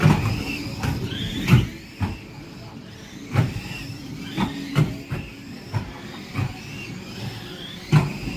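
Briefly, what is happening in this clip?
Small radio-controlled stock cars racing: their electric motors whine, rising in pitch again and again as they accelerate, with frequent sharp knocks from cars hitting each other and the track barriers.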